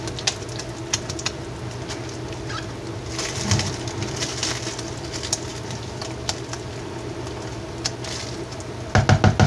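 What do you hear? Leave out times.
Spatula stirring thick hot process soap batter with ground coffee in a plastic mixing bowl: a long run of small sticky clicks.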